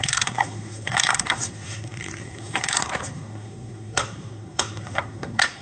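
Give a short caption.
Torque wrench ratcheting on the intake manifold bolts.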